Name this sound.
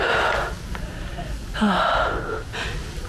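breathing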